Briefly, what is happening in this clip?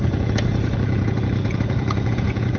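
1986 Honda Spree's 50 cc two-stroke single-cylinder engine idling steadily while it warms up after a cold start.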